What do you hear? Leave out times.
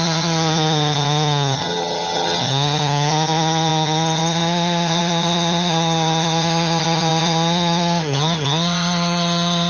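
Ported Neotec NH872 two-stroke chainsaw (Husqvarna 372 clone) with a 28-inch bar, running flat out through wood.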